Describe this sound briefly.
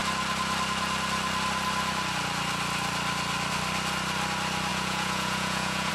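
Lawn mower engine running steadily at a constant speed.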